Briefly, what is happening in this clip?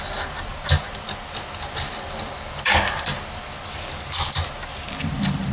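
Small steel parts of a 1930s Remington-built portable typewriter's mechanism clicking and tapping as they are fitted by hand and worked with a screwdriver. Irregular, sparse clicks.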